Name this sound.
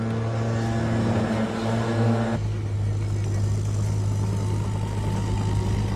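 vacuum cleaner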